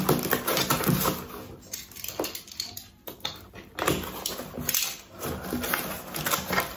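Packing tape being peeled and torn off a small cardboard box, then the box flaps pulled open near the end: scratchy ripping, scraping and rustling of tape and cardboard.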